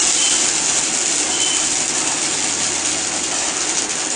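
Rava appam batter sizzling on a hot oiled pan: a steady, even hiss.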